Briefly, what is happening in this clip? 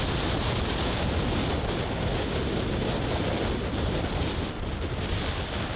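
Steady wind rushing over the microphone of a motorcycle ridden at about 75 km/h on a highway.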